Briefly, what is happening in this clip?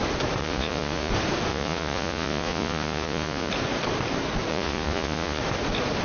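Steady room hiss in a press-conference room, with about a dozen sharp clicks and light knocks scattered irregularly through it.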